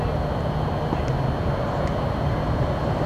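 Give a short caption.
Distant shouts and calls from players across an open field, heard in short bursts a few times, over a steady low hum and outdoor background noise.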